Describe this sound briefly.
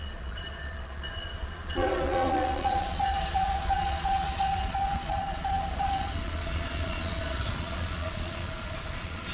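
Loaded CSX coal train passing with a steady diesel locomotive rumble.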